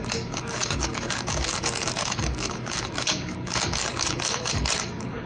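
Magnetic maglev 3x3 speedcube being turned quickly by hand: a run of irregular sharp plastic clicks and clacks as the layers turn and the magnets snap them into place, busiest near the end.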